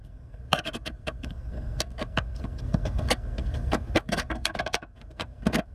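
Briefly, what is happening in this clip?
Small hand opener cutting around the rim of a sealed steel ammunition tin (spam can): an irregular run of sharp metal clicks and scrapes with short pauses as it bites and levers along the lid, over a low steady hum.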